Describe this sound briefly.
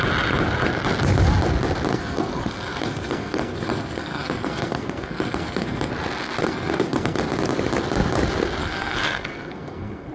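Fireworks display.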